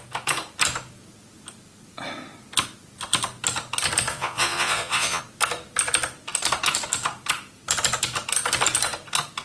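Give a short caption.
Fast typing on a computer keyboard.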